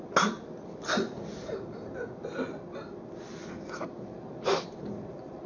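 A boy sniffling and sobbing as he pretends to cry, with three sharp sniffs: about half a second in, about a second in, and near the end.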